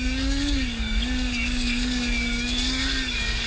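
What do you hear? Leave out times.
Electric motor and propeller of an E-flite Extra 300 1.3m 3D RC plane: a steady buzzing hum that swells up in pitch and falls back several times as the throttle is worked while it hangs nose-up in a hover.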